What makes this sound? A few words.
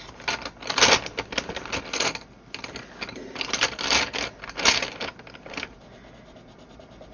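pencil case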